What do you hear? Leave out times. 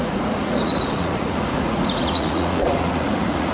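Steady low engine drone.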